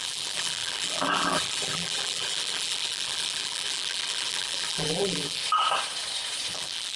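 Meat frying in a pan, sizzling with a steady hiss. Two brief clinks come through, about a second in and again about five and a half seconds in.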